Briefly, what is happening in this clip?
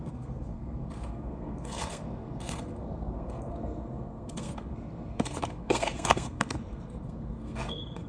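Light kitchen handling sounds over a steady low hum.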